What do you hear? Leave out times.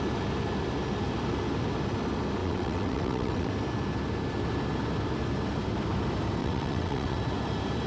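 Helicopter in flight heard from inside the cabin: a steady, loud rush of rotor and engine noise, with a thin high whine that drops out and comes back a few times.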